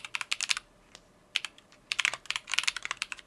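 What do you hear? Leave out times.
Fast typing on a Tofu65 mechanical keyboard with a brass plate, PBT keycaps and stock Holy Panda tactile switches: dense runs of key clacks with short breaks.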